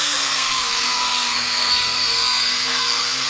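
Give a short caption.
Electric angle grinder running continuously against metal with a steady whine.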